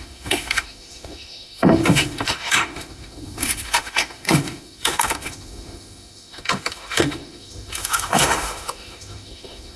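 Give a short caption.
Metal skewers and tongs clinking and clattering against ceramic platters and each other as skewered meat is laid out.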